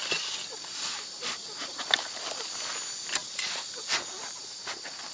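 A small metal shovel digging into dry, crumbly soil: irregular scrapes and crunches as the blade is pushed into the earth and works it loose.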